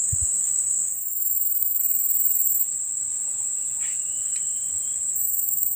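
Steady, high-pitched insect chorus of crickets or cicadas droning in the forest, with a second, higher layer that drops out for a couple of seconds midway.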